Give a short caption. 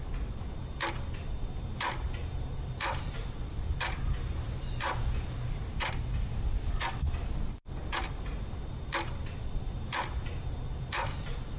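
Clock ticking at a steady, even pace over a low steady hum.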